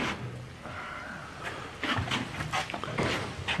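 The hinged lid of a heavy steel equipment box being lifted open: a scrape as it starts moving, a faint drawn-out creak about a second in, then a few light knocks.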